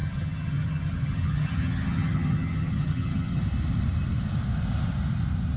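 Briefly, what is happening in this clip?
easyJet Airbus A320 jet engines at high power as the airliner rolls down the runway for takeoff.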